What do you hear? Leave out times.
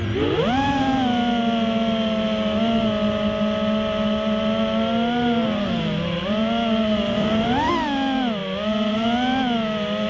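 FPV racing quadcopter's brushless motors spinning Ethix S3 propellers, heard from the onboard camera: a whine whose pitch rises and falls with the throttle.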